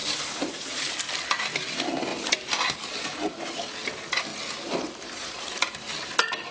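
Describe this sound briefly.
Long-handled metal ladle stirring thick semolina cooking in hot water in a large metal pot, scraping and knocking against the pot amid a steady bubbling hiss.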